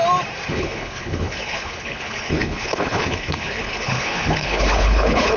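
Wind on the microphone and open sea around a small outrigger boat, with a sharp knock about two and a half seconds in and a low wind rumble building near the end.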